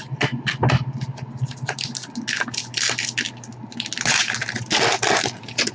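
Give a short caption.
Trading cards being handled and shuffled, with a foil card-pack wrapper crinkling.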